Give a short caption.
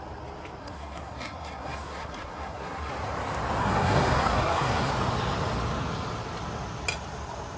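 Interstate traffic passing at speed: vehicles sweep by one after another in swells, the first with a tone that falls in pitch as it goes by.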